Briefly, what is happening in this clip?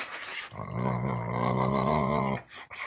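Boxer puppy growling playfully while nibbling on a person's ear: several long, low growls.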